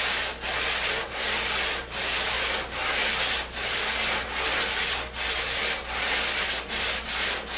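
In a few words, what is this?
hand sanding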